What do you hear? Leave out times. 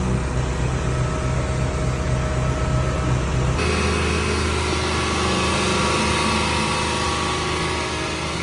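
Car engine idling steadily, its repaired alternator charging normally.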